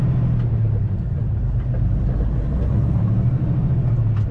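Semi-truck's diesel engine and tyres heard from inside the cab while cruising: a steady low drone.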